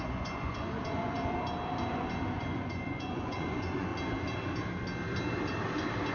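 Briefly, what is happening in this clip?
A Sydney Trains Waratah double-deck electric suburban train passes slowly over a level crossing, its carriages and wheels rumbling steadily on the rails.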